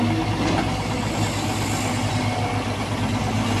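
Diesel engine of a Caterpillar tracked excavator running steadily while it works, a low even drone, with a dump truck's engine close by.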